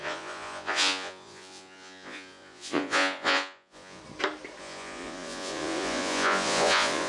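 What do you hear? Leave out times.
Squared wooden beams being lifted, shifted and set down on a wooden workbench: several sharp knocks of wood on wood, with sliding and rubbing in between.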